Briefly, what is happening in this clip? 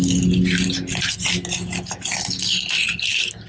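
A long granton-edged knife cutting and scraping through the skin and scales of a large mahi-mahi.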